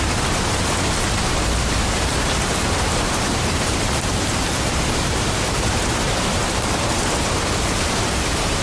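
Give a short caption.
Thunderstorm rain falling steadily as an even hiss.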